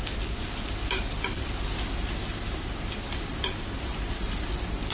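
Pork belly slices and hotdogs sizzling steadily on an electric grill plate, with a few light clicks of chopsticks and tongs against the plate as the meat is turned.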